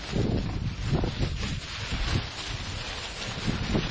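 Plastic carrier bags rustling and crinkling in the hand as rubbish is tipped into a litter bin, in irregular crackles, with wind buffeting the microphone.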